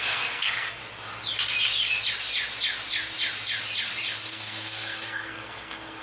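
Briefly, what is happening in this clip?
Aerosol spray paint can hissing: a short spurt.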